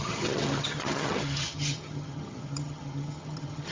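A kitten and an older cat scuffling on bedding: a few short noisy bursts, the loudest about a second in, with a few faint ticks.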